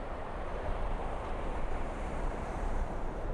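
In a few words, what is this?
jet airliner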